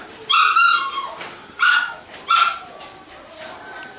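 A dog barking three times within about two seconds, the first bark the longest.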